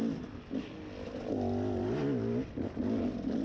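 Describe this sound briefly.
Off-road dirt bike engine under constant throttle changes, its pitch rising and falling over and over as it revs up and drops back, with brief dips a few times as the throttle is rolled off.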